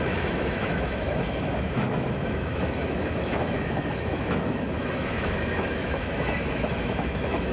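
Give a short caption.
A train rolling past on the track: a steady, loud noise of wheels on rail.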